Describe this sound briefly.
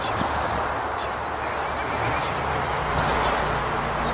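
Outdoor ambience of many short, high bird chirps scattered throughout over a steady background hiss, with a faint low hum underneath.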